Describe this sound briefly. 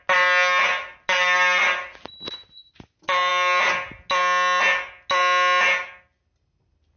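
Simplex 4903-9219 fire alarm horn strobe sounding a code 3 (temporal-three) evacuation signal.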